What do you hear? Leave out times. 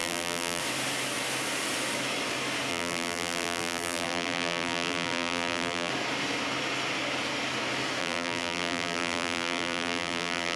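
Steady rush of gas burners: the glory hole furnace and a hand-held propane torch heating the glass, over a low steady hum.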